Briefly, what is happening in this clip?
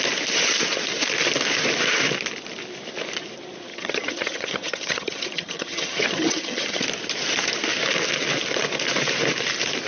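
Cellophane wreath bag crinkling irregularly as hands gather and tie it at the top.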